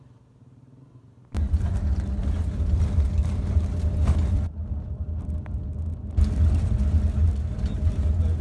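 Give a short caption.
Loud engine and road rumble of a moving vehicle heard from aboard, with a steady low drone.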